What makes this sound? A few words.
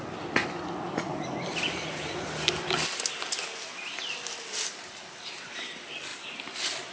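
birds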